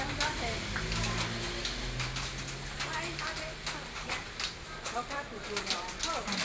Xinxing Rd., Beitou Dist., Taipei City - Rainy Day
Beitou District, Taipei City, Taiwan, 30 November 2012